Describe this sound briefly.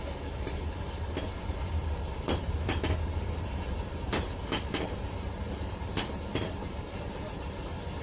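Blacksmith's hand hammer striking iron on a small anvil: about a dozen sharp, ringing metallic blows at an uneven pace.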